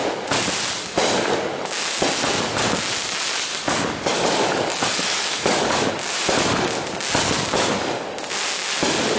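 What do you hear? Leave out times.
Aerial fireworks bursting overhead in a rapid string.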